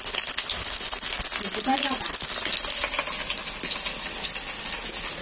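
Sliced onions frying in hot oil in a wide metal pan: a steady sizzle with fine crackling throughout.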